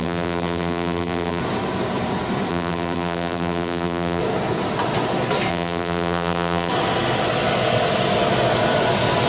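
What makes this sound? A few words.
roasting machine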